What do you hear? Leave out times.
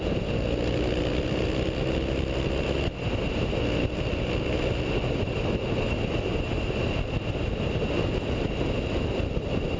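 1981 Yamaha XS650's parallel-twin engine pulling as the motorcycle accelerates.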